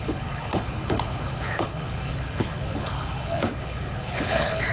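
Heavy curved knife chopping through bluefin tuna onto a wooden cutting block: a series of sharp knocks at uneven intervals, over a steady low hum.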